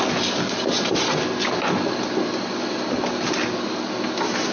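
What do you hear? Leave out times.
Ragdoll kittens playing on a tile floor around cardboard scratchers in plastic trays: scattered light clicks, scrapes and knocks at irregular moments, over a steady faint hum.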